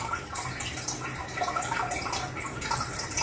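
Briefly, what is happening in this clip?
Air-driven aquarium sponge filter bubbling steadily, a continuous stream of air bubbles rising up its lift tube with many small pops and trickles, over a low steady hum.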